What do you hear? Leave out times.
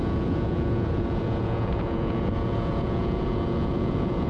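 Outboard motor of an aluminium dinghy running at speed, a loud steady drone whose note shifts slightly now and then, with wind buffeting the microphone.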